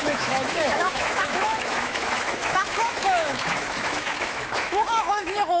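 Studio audience applauding, with laughter and voices over it.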